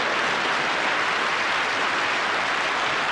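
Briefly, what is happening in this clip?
Studio audience applauding at a steady level.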